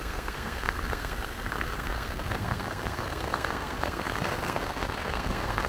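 Heavy rain falling: a steady hiss with a dense patter of drops striking the umbrella overhead, over a low rumble.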